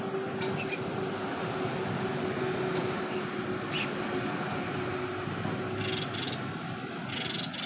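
Steady traffic rumble with a held low hum that stops about six seconds in. Birds chirp in short high bursts twice near the end, and a brief thin whistle sounds near the start.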